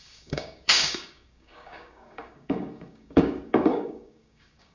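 Pneumatic rivet squeezer setting rivets in an aluminium flange bearing assembly: a handful of short, sharp strokes, the loudest about a second in.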